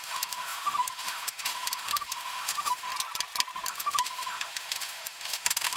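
Rapid clicking and clattering of abrasive grinder discs (flap discs and fibre discs) being handled, stacked and set down on a wooden tabletop. The sound is thin, with no low end.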